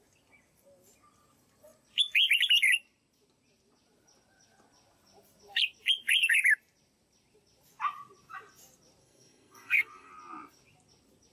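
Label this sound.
bulbul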